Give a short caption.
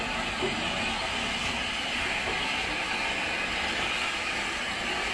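Southern Railway S15 4-6-0 steam locomotive No. 825: first a steady hiss of escaping steam.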